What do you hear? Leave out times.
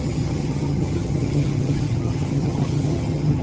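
Electric commuter train running along the track, heard from inside the car: a steady rumble of wheels and running gear.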